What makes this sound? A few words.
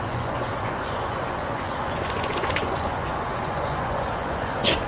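ambient noise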